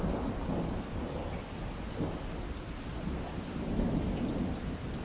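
Steady rain with a low rolling rumble of distant thunder that sets in at the start and swells again about three and a half seconds in.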